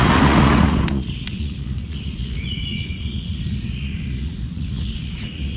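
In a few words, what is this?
blowing on embers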